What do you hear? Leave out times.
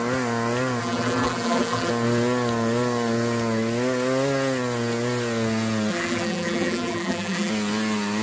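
Small motorcycle engine running under a heavy load of logs, its note holding fairly steady with slight rises and falls in pitch.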